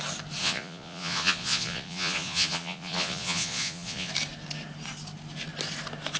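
Pokémon trading cards being handled: a stack split, shuffled and fanned out by hand, a run of faint irregular clicks and rustles as the card edges and faces slide against each other, over a faint steady hum.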